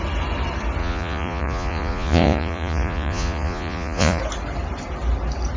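Glassware knocking sharply on a tabletop twice, about two seconds apart, the first the louder, while water is poured from a jug into a glass beaker and then from the beaker into a stainless steel tray.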